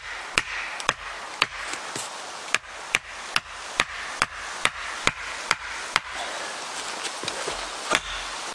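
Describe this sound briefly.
Axe chopping wood.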